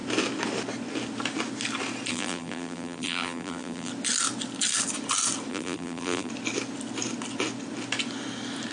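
Mouth chewing crunchy Flamin' Hot Cheetos: irregular crisp crunches, loudest in a cluster about halfway through and again near the end, over a steady low hum.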